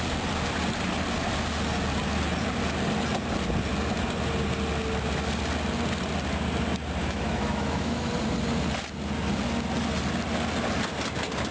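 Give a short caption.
Volvo EC210B crawler excavator's six-cylinder diesel engine running steadily with a constant pitched hum as the machine digs mud.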